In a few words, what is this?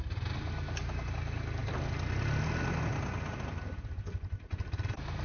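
vehicle engine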